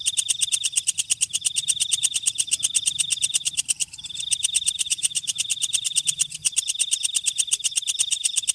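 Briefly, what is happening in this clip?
Walang kecek, a green leaf-like katydid, calling.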